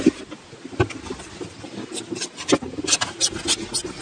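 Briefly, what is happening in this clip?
Screwdriver clicking and scraping against the handle screws and hard plastic shell of a suitcase as the handle is unscrewed, a string of sharp, irregular clicks, with the fabric lining rustling as it is held back.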